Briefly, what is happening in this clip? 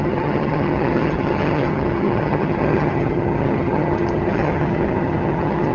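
Heavy goods vehicle cab noise while driving slowly: the diesel engine's steady drone with tyre and road noise, picked up inside the cab.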